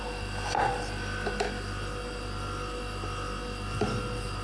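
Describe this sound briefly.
A steel spoon knocks lightly against a small bowl and a plastic blender jar while soft food is scooped from one into the other. There are several separate clicks.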